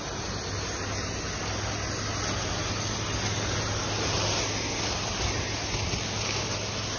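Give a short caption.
Pressure washer spray wand rinsing a house wall.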